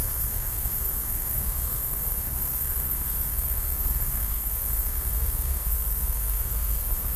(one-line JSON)
{"title": "Tempelhofer Feld, Berlin, Deutschland - quiet summer morning with helicopter", "date": "2013-07-27 09:50:00", "description": "revisiting the poplar trees on former Tempelhof airfield. hot and quiet summer morning, crickets in the high grass, no wind, the slowly increasing deep drone of an approaching helicopter hits my microphones.\n(Sony PCM D50, DPA4060)", "latitude": "52.48", "longitude": "13.40", "altitude": "42", "timezone": "Europe/Berlin"}